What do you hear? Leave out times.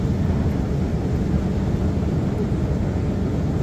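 Steady low rumble of underground railway ambience, even and unbroken, with no single event standing out.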